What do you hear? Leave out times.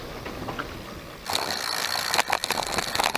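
Mountain bike rolling over a dry dirt trail: knobby tyres crunching on dirt and gravel with a dense rattle of small clicks and knocks.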